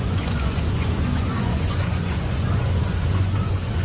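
Wind buffeting the microphone: a steady, loud low rumble, with a single sharp click just before the end.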